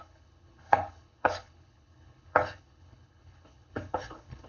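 Cleaver chopping garlic on a bamboo cutting board: about six sharp, unevenly spaced knocks of the blade on the wood, with two close together near the end.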